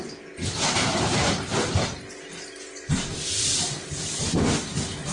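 Handling noises: scattered rustles and knocks, with a sharp, louder knock about four seconds in.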